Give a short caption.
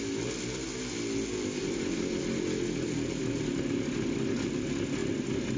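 Montesa Impala Comando's two-stroke single-cylinder engine running, its revs rising and falling several times as the throttle is blipped.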